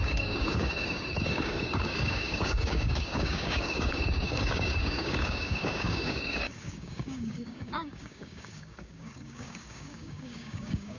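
Footsteps on a forest trail at night, irregular knocks and scuffs, over a steady high insect trill. About six and a half seconds in it cuts to a much quieter scene with faint voices and a single sharp click near the end.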